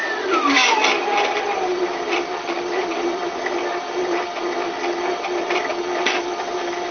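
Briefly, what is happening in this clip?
Stepper motor drive of a home-built CNC mini lathe: a steady whine while the motors hold.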